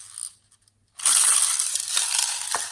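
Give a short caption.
Hands handling and clicking open small plastic toy containers and pouring their glitter and beads onto slime in a glass dish: a string of separate rustles, clicks and crackles.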